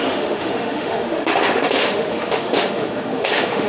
Leuven, Belgique - Prepairing the terraces
Waiters prepairing the bars terraces for a long sunny saturday afternoon, people discussing, a few sparrows in the trees.